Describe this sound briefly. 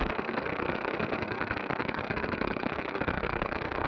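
Top Flite P-51 Mustang radio-control model's engine running on the ground at high throttle as a loud, even rush.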